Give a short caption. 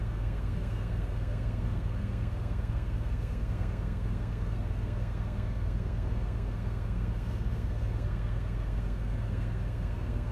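Freightliner Cascadia semi-truck driving, heard from inside the cab: a steady low engine drone with road noise that does not change.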